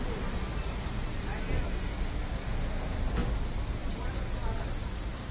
鹿野村, Luye Township - Small towns
In the street, Traffic Sound, Market, Small towns